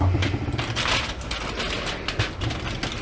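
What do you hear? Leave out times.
Aluminium tin foil crinkling and rustling as it is peeled back off a baking tray of roasting onions.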